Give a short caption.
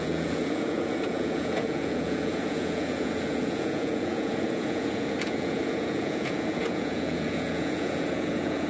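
JCB 3DX Super backhoe loader's diesel engine running steadily while the backhoe arm works the soil. Its note strengthens and eases a few times as the hydraulics take load.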